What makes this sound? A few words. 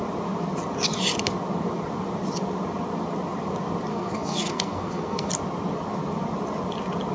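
trading cards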